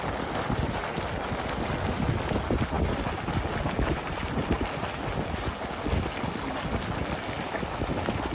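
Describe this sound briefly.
Continuous rushing and spraying of a hot-spring geyser erupting, with wind buffeting the microphone in irregular gusts.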